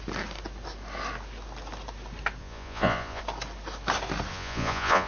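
Pages of a stapled paper catalogue being handled and turned: scattered soft rustles and taps, the sharpest about four and a half seconds in as a page is turned and pressed flat.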